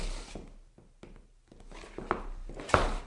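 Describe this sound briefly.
Shoe soles scuffing and scraping on wood in a series of irregular short scuffs.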